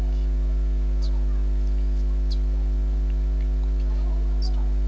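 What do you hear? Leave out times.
Steady low electrical hum.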